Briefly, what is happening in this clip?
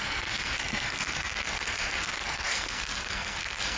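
Steady rain falling outdoors: an even hiss of rain with a few faint drop taps scattered through it.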